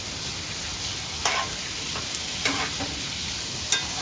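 Beef liver pieces in masala sizzling faintly in a nonstick wok while a wooden spatula stirs them, with three short scrapes or knocks of the spatula against the pan.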